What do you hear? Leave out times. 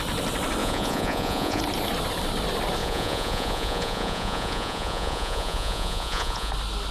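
A 16mm-scale garden railway freight train heard from aboard one of its wagons: the wheels run over the track with irregular clicks and a steady low rumble, under the steady steam hiss of the small live-steam locomotive hauling it.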